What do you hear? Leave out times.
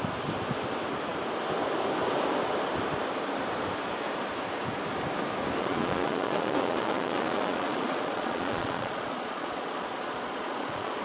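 Ocean surf.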